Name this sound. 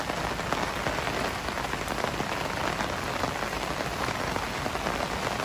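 rain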